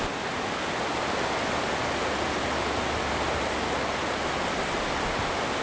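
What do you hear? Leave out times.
River rapids rushing over bedrock: a steady, even rush of water.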